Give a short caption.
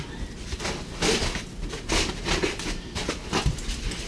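Handling noise from foam packing blocks being worked off a boxed 3D printer: irregular knocks, taps and rubbing.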